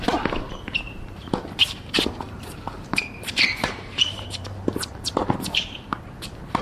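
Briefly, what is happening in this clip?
Tennis rally on a hard court: a string of sharp, irregular hits as the ball comes off the rackets and bounces on the court, with footsteps and short shoe squeaks between them.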